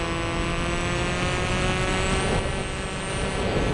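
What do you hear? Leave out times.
Steady engine drone of an aircraft heard from on board, a constant hum of evenly spaced tones over a rushing noise.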